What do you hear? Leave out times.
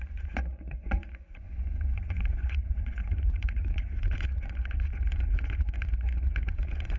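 Mountain bike rolling fast down a forest dirt track, with wind buffeting the handlebar-mounted camera's microphone and the bike rattling over the ground.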